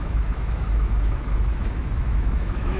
Penglai Park, Shanghai - Playing cards
Very cold weather, Many people hide behind the wall cards, Binaural recording, Zoom H6+ Soundman OKM II